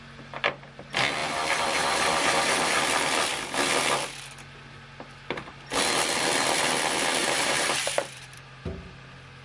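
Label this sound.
power tool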